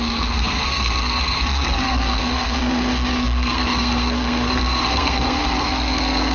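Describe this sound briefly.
Aston Martin DBR1 tribute race car's engine running hard at speed, heard on board.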